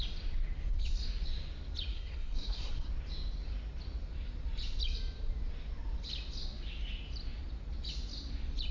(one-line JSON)
{"title": "勝安宮, 五結鄉錦眾村 - In the temple plaza", "date": "2014-07-29 11:30:00", "description": "In the temple plaza, Traffic Sound, Hot weather, Birds", "latitude": "24.70", "longitude": "121.82", "altitude": "5", "timezone": "Asia/Taipei"}